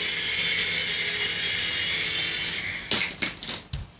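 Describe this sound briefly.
Small electric motors and rotor of a toy RC helicopter running with a steady high whine that rises and falls slightly in level.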